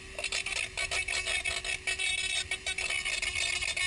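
Handheld rotary tool running with a steady whine while its bit grinds and sands the inside of a helmet, giving a fast, irregular scraping as the bit bites into the material.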